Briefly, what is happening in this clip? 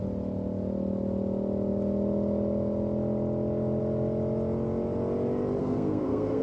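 2020 Shelby GT500's supercharged 5.2-litre V8 pulling hard under full throttle on a racetrack, its revs climbing steadily.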